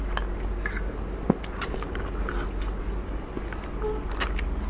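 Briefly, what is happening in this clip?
Close-up mouth sounds of a man eating instant fried noodles (mie goreng): slurping strands in and chewing.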